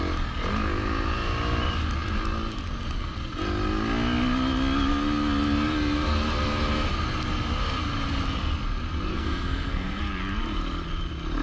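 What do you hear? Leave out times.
A 250cc four-stroke motocross bike's engine, recorded by an onboard camera, running hard along the track. Its pitch climbs in repeated rising sweeps as it revs up through the gears, easing off between them.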